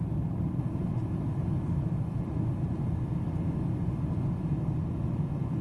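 Steady low rumble inside the cabin of a Boeing 777-300ER in flight, from its GE90-115B turbofan engines and the air rushing past the fuselage, heard from a window seat beside the engine.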